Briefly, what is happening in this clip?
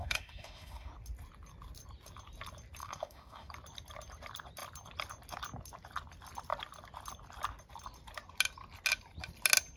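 A dog eating dry kibble from a plastic slow-feeder bowl: crunching and kibble clicking and clattering against the bowl.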